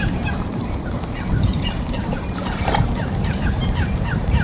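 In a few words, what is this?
bird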